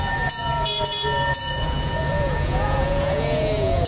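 The bell on a vintage fire engine clangs a few times in the first second and a half, and its ringing dies away by about two seconds in, over a steady low engine rumble. Through it a siren slowly winds down in pitch and back up again.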